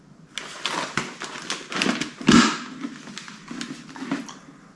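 Handling noise from a Schuberth C5 modular motorcycle helmet with an action camera mounted on it being turned over in the hands: scattered rustles and light taps, with one louder knock about two and a half seconds in.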